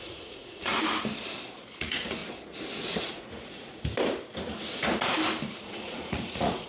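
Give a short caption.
Mallet blows on a pneumatic flooring nailer driving nails into hardwood floor boards, along with boards being knocked into place. The knocks come sharp and repeated, often in quick runs of several, with short pauses between.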